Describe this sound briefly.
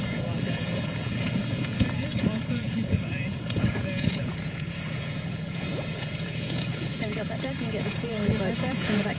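Outboard motor of an inflatable boat running steadily at low speed, with indistinct voices of people in the boat now and then, and a few light knocks.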